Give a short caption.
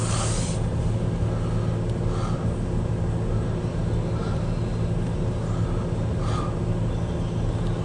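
Steady low hum of a vehicle heard from inside a stopped car's cabin.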